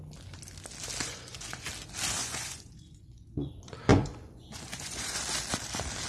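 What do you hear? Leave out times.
Bubble-wrap and plastic packaging crinkling and rustling in the hands, with cardboard box flaps scraping, in irregular patches with a few sharp clicks.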